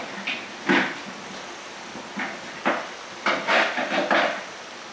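Metal door handle hardware being unscrewed and worked loose from a fiberglass door: scattered clicks and knocks, a sharp knock about half a second in and a quick run of clinks and taps in the second half.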